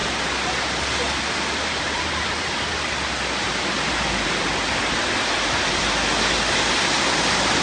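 Steady rush of surf breaking on a sandy beach, with wind rumbling on the microphone.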